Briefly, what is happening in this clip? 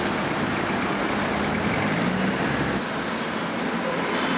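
Street traffic noise: cars passing with a steady road rumble.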